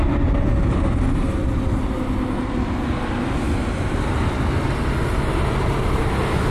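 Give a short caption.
Jet engines of an Airbus A320neo landing.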